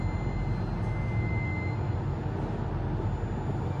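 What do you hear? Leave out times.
Hitachi machine-room-less passenger lift running: the steady hum and rumble of the car in motion.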